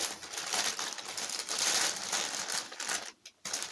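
White plastic mailing bag crinkling as it is handled and squeezed, with a brief break a little after three seconds.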